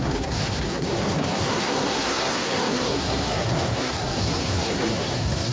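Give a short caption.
Wind buffeting the microphone of a camera on a moving motorcycle: a loud, steady rush that buries the bike's engine and tyre noise.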